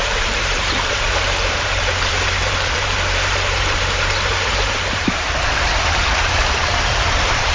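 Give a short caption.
Small stream flowing steadily through the arches of a stone bridge: a constant, even sound of running water.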